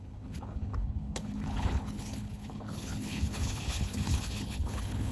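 Lake water sloshing and lapping against a stand-up paddleboard, with a few light knocks, under a low steady hum.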